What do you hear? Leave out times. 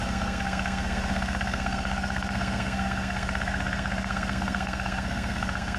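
Alon A2 Aircoupe's air-cooled four-cylinder engine and propeller running steadily in cruise, a loud even drone heard from inside the cockpit.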